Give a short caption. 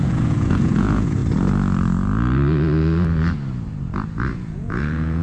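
Yamaha YZ250F motocross bike's single-cylinder four-stroke engine revving as it is ridden round a dirt track. The pitch climbs and falls through the gears.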